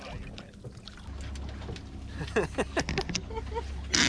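Boat motor running with a steady low hum. A few short gliding pitched sounds come in the middle, and a brief rush of noise near the end.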